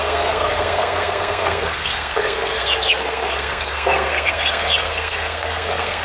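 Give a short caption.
Flowing river water rushing steadily.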